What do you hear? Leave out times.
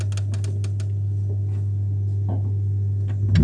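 Clicks, knocks and handling noises as a beer is taken from an open fridge.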